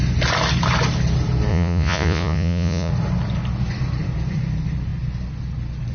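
Water splashing briefly twice, about half a second in and again just after one and a half seconds in, as fish thrash in a keep net hanging in the water, over a steady low rumble that cuts off suddenly near the end.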